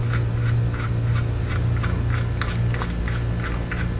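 Steel hex nut spun by finger onto a threaded rod of a bearing-puller tool, giving light metallic clicks about three a second. A steady low hum runs underneath.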